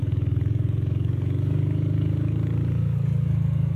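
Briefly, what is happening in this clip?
Motorcycle tricycle's engine running under way, heard from inside the sidecar, its pitch climbing as it picks up speed and dropping back at gear changes a few times.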